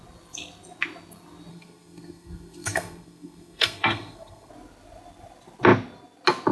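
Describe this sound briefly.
Kitchen tongs clicking and clacking against a glass bowl and an air fryer basket as parboiled sweet potato fries are lifted out of water and dropped into the basket: about ten sharp, irregular clicks.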